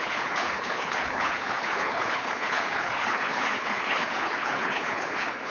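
Audience applauding steadily: many overlapping hand claps.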